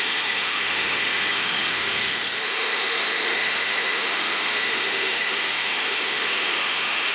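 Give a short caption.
Angle grinder with a cutoff wheel cutting through a steel sheet: a steady, loud, hissing grind that runs without a break.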